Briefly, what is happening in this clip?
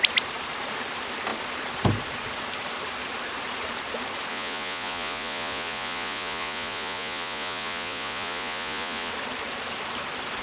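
Potatoes being peeled by hand with a knife.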